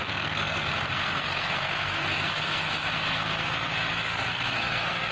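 Al-Ghazi (Fiat) tractor's diesel engine running steadily under load as it tries to pull a trolley loaded with sugarcane out of deep mud.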